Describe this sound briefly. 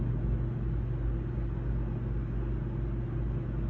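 Steady low hum with a faint hiss, unchanging throughout, with no distinct events.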